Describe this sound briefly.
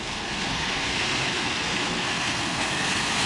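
City street traffic noise of passing buses and trams, with faint gliding motor tones.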